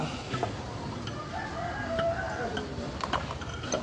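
A rooster crowing in the background, one drawn-out call in the middle. Sharp metallic clicks come from the diesel injection pump being pushed onto its mount on the engine, the loudest a little under a second before the end.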